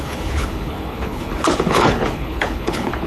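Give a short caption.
Nylon webbing strap of a child car seat being handled and pulled, rustling and sliding, with a few sharp plastic clicks and knocks.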